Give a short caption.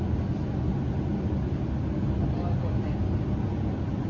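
Inside an electric passenger train drawing into a station and stopping: a steady low rumble of wheels on rail with motor hum and a few faint clicks.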